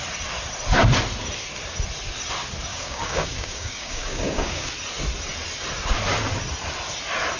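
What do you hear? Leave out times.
Fissure 16's lava spatter cone degassing and spitting lava, a steady rushing hiss over a low rumble. Several louder rushes come as spatter is thrown out.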